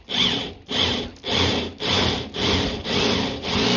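Power drill with a twist bit boring through the thin steel roof panel of a Ford Explorer, the bit grinding and squealing in the metal in short repeated bursts, about one and a half a second, running more steadily near the end.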